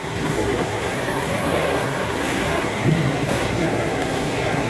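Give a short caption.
Steady din of a busy weight room.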